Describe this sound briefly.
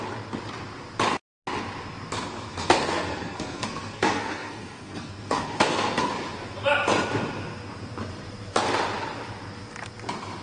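Tennis balls struck by rackets in a rally on an indoor court.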